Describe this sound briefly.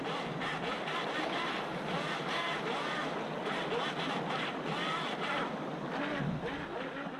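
Shallow stream water running over pebbles: a steady, crackling babble.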